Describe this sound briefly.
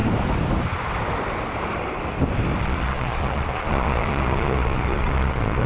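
Wind buffeting the microphone in uneven gusts over the steady wash of sea waves.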